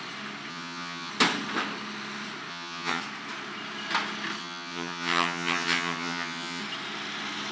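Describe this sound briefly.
A Hitachi hydraulic excavator's bucket repeatedly striking and denting a steel shipping container.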